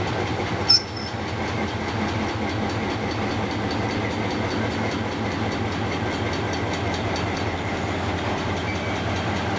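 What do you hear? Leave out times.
EMD diesel locomotives, a Great Northern NW5 among them, with their 567 engines running steadily as they pull a train slowly past.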